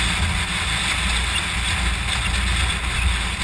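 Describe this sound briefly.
Small motorcycle running along a road, its engine under heavy wind buffeting on the microphone.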